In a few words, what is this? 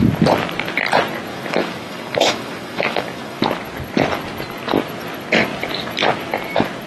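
footsteps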